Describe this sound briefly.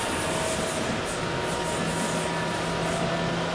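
Running sound inside a Tobu 8000 series motor car, MoHa 8266, with resistance control: a steady hum from its TM-63 traction motors, with a faint whine and wheel-on-rail noise, slowly growing louder.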